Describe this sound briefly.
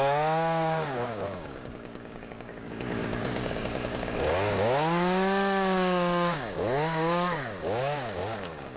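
Chainsaw revving hard several times, its pitch rising and falling as it cuts through an ash limb.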